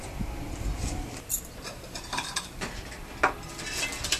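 Scattered light knocks and clicks of firewood sticks being pushed into the firebox of a wood-fired stove (chulha) and knocking against its concrete sides, over a low rumble.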